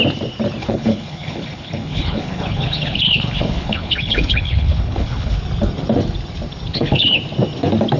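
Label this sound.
bird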